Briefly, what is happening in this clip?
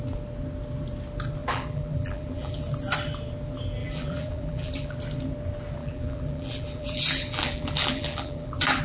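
Close-up eating sounds: soft chewing and small mouth clicks, over a faint steady hum.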